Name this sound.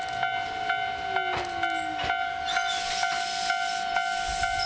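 crossing bell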